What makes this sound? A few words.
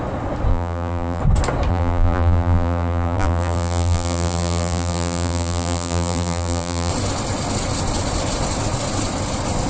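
pliers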